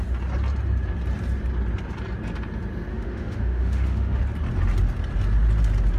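Off-road vehicle's engine running and the vehicle rumbling over rough, rutted sand and mud, heard from inside the cab; the rumble grows louder near the end.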